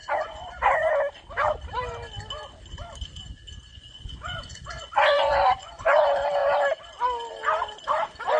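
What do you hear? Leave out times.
A pack of beagles baying while running a rabbit through thick brush: many overlapping bays and barks in irregular bursts, some drawn out and falling in pitch.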